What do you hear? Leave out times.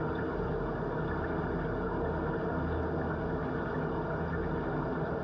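Steady underwater pool ambience heard through a submerged camera: a constant machine-like drone and water noise, unchanging throughout.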